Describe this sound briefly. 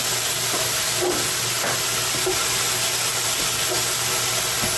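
Hamburger patties sizzling steadily as they fry in a large pot, with a few short scrapes and knocks from the patties being flipped.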